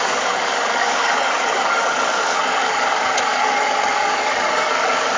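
Off-road 4x4's engine running steadily while the vehicle sits bogged in deep mud.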